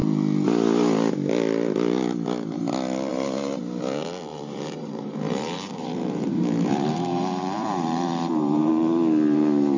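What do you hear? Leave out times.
Race motorcycles with small underbone (bebek) engines accelerating hard on a dirt grasstrack. The engine note repeatedly climbs in pitch and drops back as the riders open and close the throttle through the corners.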